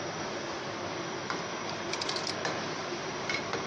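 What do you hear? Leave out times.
A spoon stirring custard in a metal pot, knocking against the pot's side in scattered sharp clicks, sometimes several in quick succession, over a steady low hiss.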